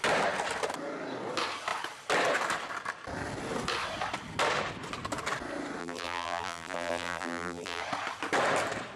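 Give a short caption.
Skateboard wheels rolling over stone paving, with repeated sharp clacks of the board: pops, landings, and the board slapping down on the stone and stairs when the skater bails.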